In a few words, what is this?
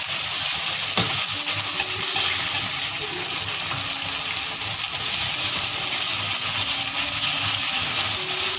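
frying food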